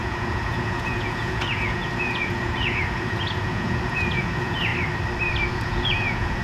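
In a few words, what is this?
bird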